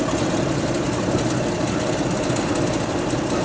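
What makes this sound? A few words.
diesel locomotive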